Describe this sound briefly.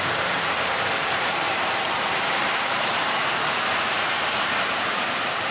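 Steady hiss of thunderstorm rain falling.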